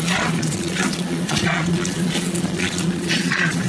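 Hands kneading and mixing a moist, oily stuffing of rice, chickpeas and herbs in a bowl: soft, irregular squelches over a steady low hum.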